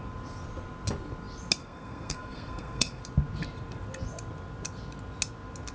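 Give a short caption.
Vintage Union cylinder nightlatch being worked by hand: a dozen or so sharp, irregular metal clicks as its brass latch bolt and knurled knob are moved back and forth.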